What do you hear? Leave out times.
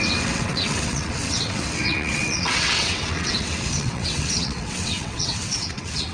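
Damp cement being squeezed and crumbled by hand, giving soft gritty crunching and crumbling. Small birds chirp repeatedly in the background throughout.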